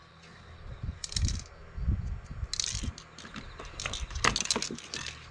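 Spray-paint work and handling: two short hisses of spray about a second apart, then a run of sharp clicks and rattles from cans and materials being handled, with dull knocks on the work table.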